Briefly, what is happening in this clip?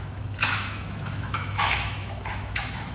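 Giant panda biting, tearing and chewing bamboo shoots: irregular crisp cracks and crunches as the fibrous shoot and its husk split between its teeth, a few much sharper snaps among them. A steady low hum runs underneath.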